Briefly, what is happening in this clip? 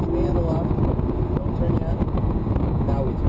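Lamborghini Gallardo engine pulling hard on a race track, heard from inside the cabin over loud, steady road and wind noise.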